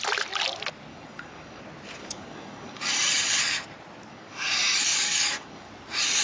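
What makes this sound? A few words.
fishing reel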